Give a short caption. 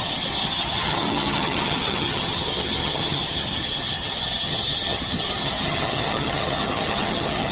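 Small sea waves breaking and washing in over rocks and sand: a steady rushing surf with no single big crash.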